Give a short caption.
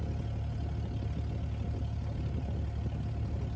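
A small wooden boat's engine runs steadily under way, a low hum with a steady higher whine on top, over the rush of water along the hull.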